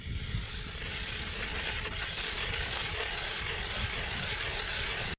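Hand-cranked ice auger's spiral blade boring into thick ice: a steady scraping, grinding hiss that cuts off suddenly near the end.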